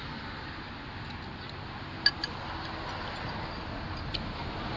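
Metal forks and spoons clinking against ceramic soup bowls a few times, the sharpest about two seconds in, over steady background noise.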